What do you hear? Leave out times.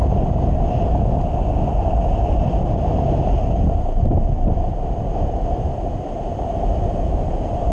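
Wind rushing over the microphone of a paraglider pilot's camera in flight: a steady low roar with no pitch.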